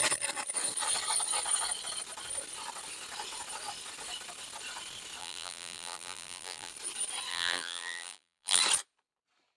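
APR AP33 Pro Max impact wrench hammering rapidly on a tightly torqued 41 mm truck wheel nut to break it loose. The hammering is loudest at first, gets gradually quieter and stops about eight seconds in, followed by one short burst just before nine seconds.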